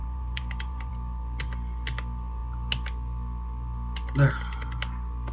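Scattered sharp clicks at a computer, about a dozen spread irregularly, over a steady low electrical hum.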